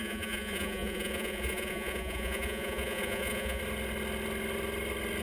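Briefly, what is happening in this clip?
Motorcycle engine of a sidecar outfit running steadily at road speed, its pitch drifting gently up and down as the throttle eases and opens, over a low rumble of wind and road.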